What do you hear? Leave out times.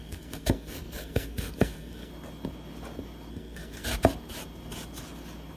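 Chef's knife slicing a peeled cucumber into strips on a cutting board: unevenly spaced knocks of the blade meeting the board.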